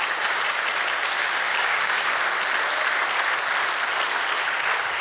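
Audience applauding: a steady wash of many hands clapping.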